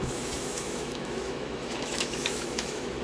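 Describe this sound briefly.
Diamond painting canvas and its clear plastic film being handled on a table: light rustling with a few sharp crackles scattered through, over a steady low background hum.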